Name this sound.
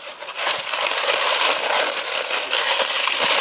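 aluminium foil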